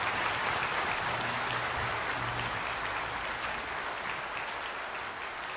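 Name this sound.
applause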